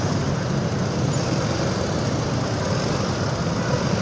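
Steady traffic noise of motorcycles and scooters crawling in a dense jam, their engines running low and even.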